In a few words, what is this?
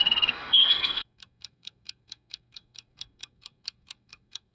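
squirrel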